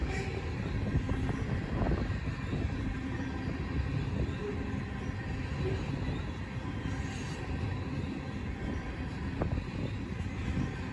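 Loaded ethanol tank cars of a freight train rolling past: a steady, loud rumble of steel wheels on rail.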